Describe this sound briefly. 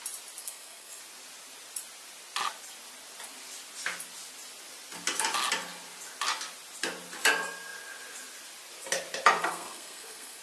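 Irregular clicks, clinks and scrapes of metal tweezers against a small clear plastic enclosure as it is opened and handled.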